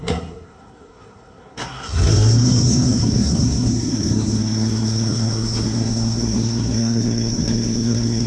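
GM LS1 5.7-litre V8 cranking and catching about one and a half seconds in, flaring up and then settling into a steady idle with a high whine running over it.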